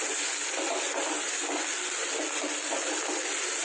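Chopped onions and green chillies sizzling in hot oil in a pan, stirred with a wooden spatula that scrapes through them in short, irregular strokes. Ginger-garlic paste has just gone in and is being fried until its raw smell cooks off.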